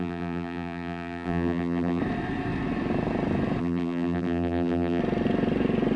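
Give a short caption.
Motor grader's diesel engine running steadily as it works gravel on the road.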